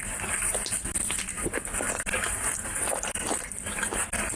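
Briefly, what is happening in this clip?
Close-up eating sounds: a man chewing and smacking on mouthfuls of rice and chicken curry eaten by hand, with wet squishes of his fingers mixing the rice on a glass plate. The sound is many small, irregular clicks and smacks.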